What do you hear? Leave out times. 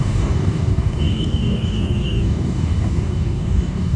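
Motorcycle traffic crawling in a jam: a steady low rumble of idling scooter engines.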